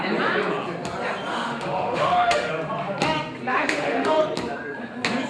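Indistinct talking in a room, with scattered sharp taps and clicks at an uneven pace.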